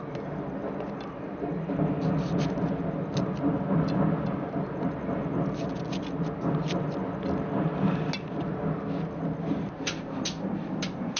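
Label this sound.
rumble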